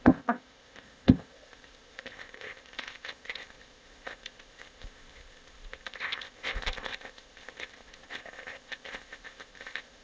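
Two sharp plastic clicks from the charger's plug adapter being handled, then a clear plastic packaging bag crinkling and rustling on and off for several seconds as it is lifted and turned over.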